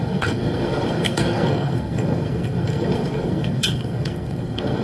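Metal fork clicking against a glass bowl while meat is pulled apart with it: four sharp, separate clicks, two of them close together.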